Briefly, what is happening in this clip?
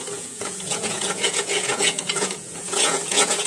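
Masala paste sizzling in hot oil in an aluminium pan, stirred and scraped with a steel ladle in many short strokes; it is being fried until the oil separates.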